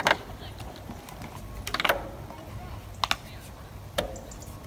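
A few irregular knocks and clicks of shoes and hands on a wooden climbing frame's log rungs and posts, the loudest knock about four and a half seconds in.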